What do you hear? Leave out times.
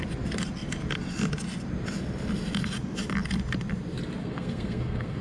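Footsteps scuffing and clicking irregularly on stone paving, over a steady low rumble.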